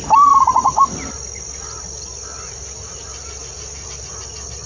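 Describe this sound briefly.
Zebra dove (perkutut) singing.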